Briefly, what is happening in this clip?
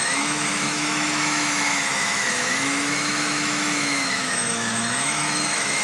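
Jimmy JV11 handheld anti-mite vacuum cleaner running continuously over a plush toy.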